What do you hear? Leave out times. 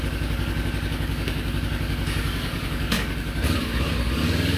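Motorcycle engine running steadily at idle.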